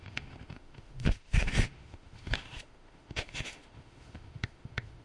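Sled dogs (huskies and malamutes) nosing and rubbing against the camera, their muzzles and fur knocking and brushing on it: a run of sharp knocks and crackling rustles, loudest in a cluster a second or two in, then smaller ticks.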